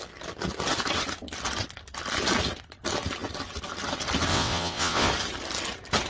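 Crinkling and rustling of packaging and fabric as a garment is rummaged out of a clothing box and unwrapped, in irregular scratchy bursts.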